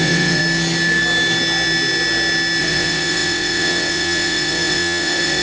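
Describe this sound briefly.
KIWA KNH-426X horizontal machining center's spindle running free at about 10,000 RPM, a steady high whine made of several steady tones.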